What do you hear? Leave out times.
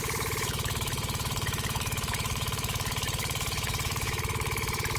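Small motor running steadily, a constant even hum with a few faint clicks.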